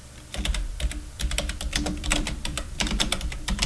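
Typing on a computer keyboard: a quick, uneven run of keystrokes that starts about half a second in.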